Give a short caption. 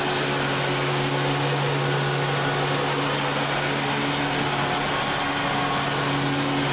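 Vintage Hoover Caddy upright vacuum cleaner running steadily while pushed over carpet: a constant motor hum over the rush of air.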